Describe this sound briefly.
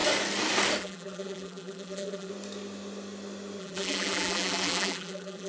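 Industrial sewing machine stitching a folded fabric strip onto a sleeve.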